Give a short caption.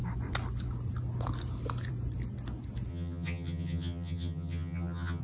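Shih Tzu chewing a Hill's Prescription Diet soft dog treat: an irregular run of quick wet clicks and smacks of the jaws.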